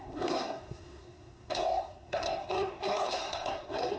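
A 13 mm wrench clinking against the steel tensioning bolt and bracket of a bandsaw's motor mount as it is turned and repositioned, running the bolt down to push the motor and tension the drive belt. Irregular clusters of sharp metallic clicks with a short ring, with a pause of about a second near the start.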